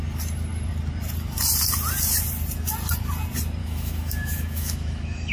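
Crackling and rustling of dry leaf litter and plant matter as a monkey forages and handles things on the ground. The crackles bunch together in the first half, a few single ticks follow, and a brief high chirp falls in pitch after about five seconds.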